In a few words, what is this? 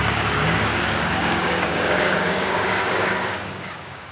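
car engine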